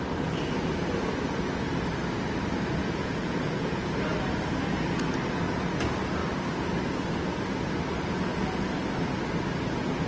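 Steady low background noise with nothing distinct in it, and two faint clicks about halfway through.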